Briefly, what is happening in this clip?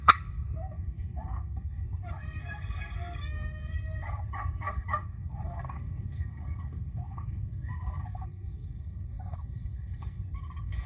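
Domestic turkeys gobbling, with a tom strutting among the flock.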